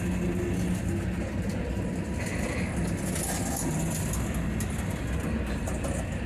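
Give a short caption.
Freight train tank cars rolling past, a steady rumble of steel wheels on rail with a few sharp clicks over it.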